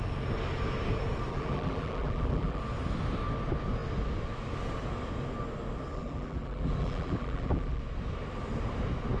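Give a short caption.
Freight train running on the rails: a steady rumble of wagon wheels with clicks over the rail joints, and brief high wheel squeals now and then.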